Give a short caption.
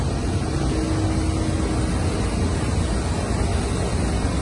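Loud, steady helicopter noise heard from inside the cabin with the side door open: engine and rotor din mixed with rushing air.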